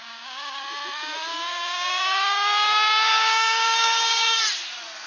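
Small two-stroke nitro glow engine of a 1/8-scale RC car accelerating hard, its pitch rising steadily for about four and a half seconds. Near the end it drops sharply back to a low, idle-like note.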